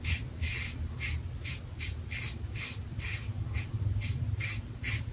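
Karve Overlander double-edge safety razor scraping through lathered stubble on the upper lip in short, quick strokes, about two or three a second, faint over a steady low hum.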